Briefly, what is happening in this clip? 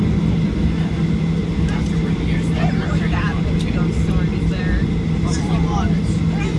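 Cabin noise of a Boeing 737 airliner taxiing: a steady low rumble and engine hum.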